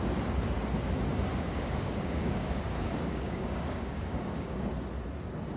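Rumble of a train in motion, a steady noise heavy in the low end that slowly fades.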